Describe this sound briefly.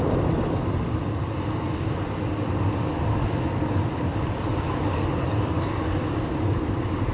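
De Havilland Dash 7's four Pratt & Whitney PT6A-50 turboprops running steadily at ground idle as the propellers go to feather after parking.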